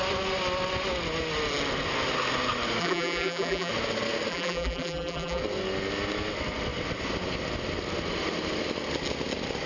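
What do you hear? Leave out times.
Rotax Junior Max 125cc two-stroke kart engine heard onboard under racing load.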